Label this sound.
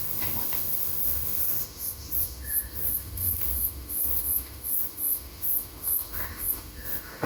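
insect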